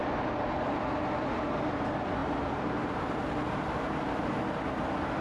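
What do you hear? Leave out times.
Steady, loud machinery drone of a research ship, with several steady hum tones running underneath.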